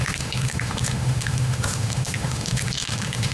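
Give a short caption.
A Boston terrier puppy crunching and chewing a raw baby carrot, in many sharp, irregular bites and crunches, over a steady low hum.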